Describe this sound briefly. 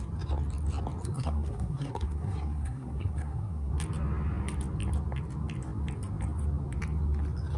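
A Munchkin cat chewing and crunching dry kibble from a bowl, close up: a run of irregular, crisp crunches and clicks over a steady low hum.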